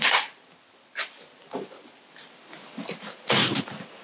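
Telescoping ladder of a hard-shell rooftop tent being pulled out and extended: a knock at the start, a few faint clicks, then a louder clack about three and a half seconds in.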